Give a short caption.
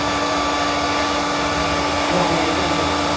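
Electric heat gun running steadily, a constant rush of blown air with a faint steady hum, warming arrow shafts so they can be bent straight.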